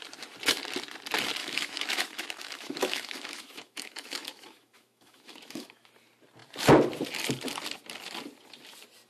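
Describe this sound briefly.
Plastic packing bag crinkling and rustling in irregular bursts as a network switch is unwrapped from its bag and foam packing.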